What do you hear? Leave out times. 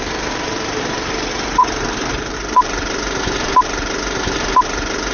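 Film-projector countdown effect: a steady whirring rattle of an old film projector running.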